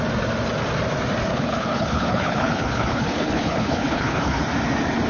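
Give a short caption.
Heavy farm machinery running steadily.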